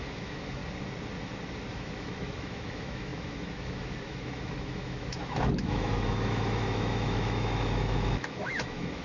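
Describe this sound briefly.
Rotax 912 four-cylinder aircraft engine heard from the cockpit, running loud and steady.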